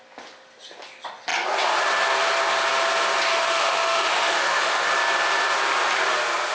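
A small electric motor-driven tool or blower switches on abruptly, runs steadily with a whine over a rushing noise, then begins to wind down near the end.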